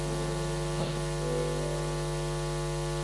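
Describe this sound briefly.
Steady electrical mains hum through the church sound system, a buzzy stack of overtones about as loud as the speech around it.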